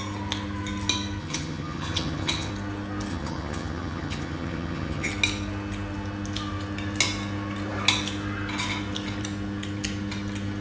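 Metal spoons and forks clinking and scraping against ceramic plates and bowls in short, irregular clicks, a few louder ones scattered through, over a steady low hum.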